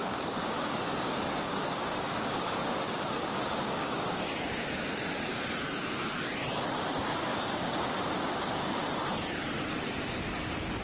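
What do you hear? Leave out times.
Vloman Kill waterfall.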